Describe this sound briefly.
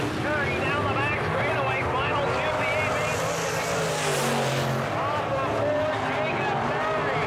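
Several dirt-track modified race cars' engines running hard together, their pitches rising and falling continuously as the cars go around the oval.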